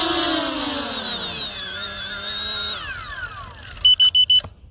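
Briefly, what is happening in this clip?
Fimi X8 Mini drone's propeller motors whining at a steady pitch.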